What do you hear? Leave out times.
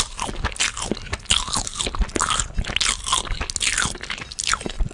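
Close-miked chewing and loud wet mouth smacking as German quark balls (fried quark dough balls) are bitten and eaten, a dense run of irregular clicks.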